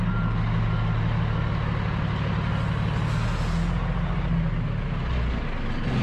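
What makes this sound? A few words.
truck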